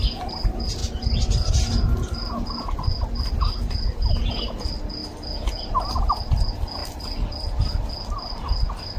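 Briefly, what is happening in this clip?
Domestic turkeys calling in short scattered notes.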